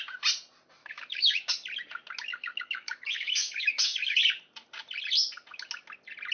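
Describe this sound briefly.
Budgerigars chirping and chattering: quick runs of short, high calls.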